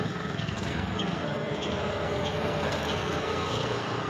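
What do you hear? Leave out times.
Street background noise with a vehicle engine running, and small birds chirping briefly again and again.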